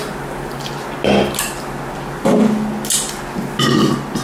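Dishes and takeout food containers being handled on a table: a handful of sudden knocks and clinks spread over a few seconds, some with a brief ring after them.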